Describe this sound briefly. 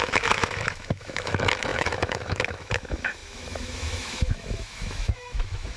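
Waterfall water pounding and splashing right on the microphone, a dense crackle of spray hits.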